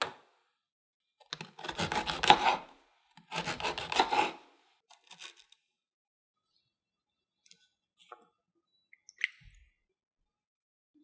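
Dry ladyfinger cookie being broken and crumbled by hand on a bamboo cutting board: crisp crackling crunches in two main bouts about one and a half and three and a half seconds in, with a smaller one after, and faint light taps later.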